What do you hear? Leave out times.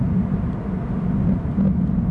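Loud, steady low rumble of wind buffeting an outdoor nest-camera microphone, with no break.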